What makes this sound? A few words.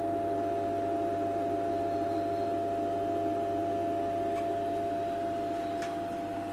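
test equipment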